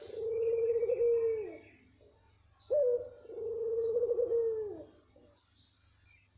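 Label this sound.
dove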